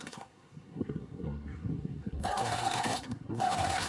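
Sewing machine stitching jeans fabric in short runs: it starts about two and a half seconds in, stops briefly, then runs again. Before it, softer clicks and handling.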